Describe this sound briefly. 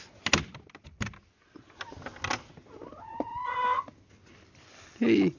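Wooden chicken coop door being handled and opened: a few sharp knocks and clatters.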